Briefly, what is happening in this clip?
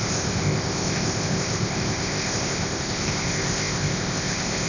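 Steady hiss of compressed air and paint from an automotive spray gun laying on the colour coat, over a constant low machine hum.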